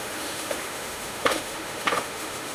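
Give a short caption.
A metal utensil clicking and scraping against a foil tray as roasting vegetables are turned on a gas barbecue, over a steady sizzle.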